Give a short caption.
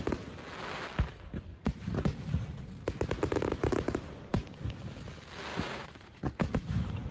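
Fireworks finale.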